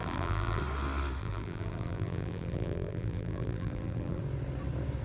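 Several racing side-by-side UTV engines running hard on a dirt track, their pitch rising and falling as they rev up and ease off through the turns.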